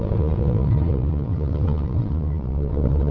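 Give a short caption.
Bus engine and road rumble inside the cabin, the engine note rising and falling as the bus speeds up and slows down.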